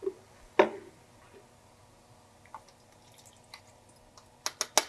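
Kitchenware being handled: a single knock with a short ring about half a second in, a few faint ticks, then a quick run of sharp clinks near the end as bowls and a wok are moved.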